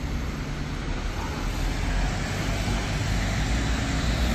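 Steady city traffic noise: a low rumble of road vehicles, including buses and cars, with no single event standing out.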